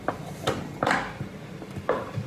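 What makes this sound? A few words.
kitchen handling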